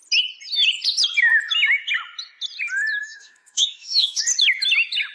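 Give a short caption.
Songbirds singing.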